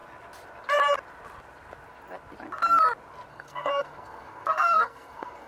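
Chickens calling: four short, loud squawking calls, each under half a second, roughly a second apart.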